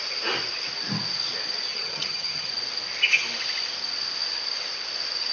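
Near-quiet room with a steady high-pitched whine throughout. A few faint soft knocks and rustles sound, with two small clicks a little past halfway.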